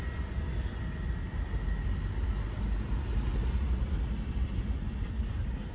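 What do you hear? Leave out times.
A car driving through slow city traffic: a steady low rumble of road and engine noise.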